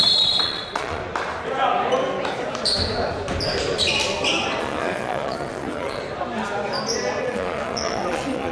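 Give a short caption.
Indoor high school basketball game in a gym: the ball bouncing on the hardwood court, with short high squeaks from sneakers and players and spectators talking and calling out, all echoing in the large hall.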